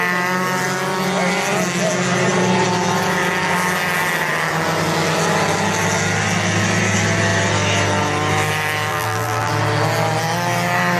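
A field of mini stock race cars running laps together on an oval track, several engines sounding at once, with pitches rising and falling as the cars pass.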